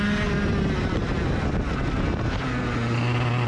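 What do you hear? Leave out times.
IAME KA100 kart engine, a 100cc two-stroke, heard from on board at racing speed. The revs climb along the straights and drop for the corners, over and over.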